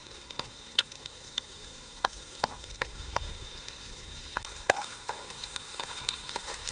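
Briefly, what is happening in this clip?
Food sizzling in a frying pan set on campfire embers, stirred with a wooden utensil, with many sharp pops and crackles.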